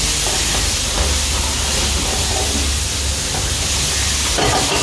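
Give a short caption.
Food sizzling in a hot pan.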